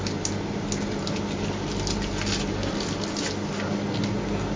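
Crisp pan-fried yufka pastry of a meat-filled çiğ börek crackling as it is torn apart by hand: a run of small irregular crunches over a low steady hum.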